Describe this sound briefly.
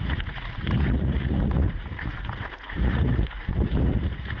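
Mountain bike rolling over a loose gravel track: a steady crunch and rattle of tyres on stones and the bike jolting.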